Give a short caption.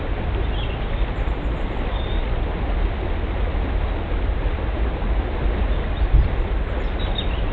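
Fast river water rushing steadily over rapids.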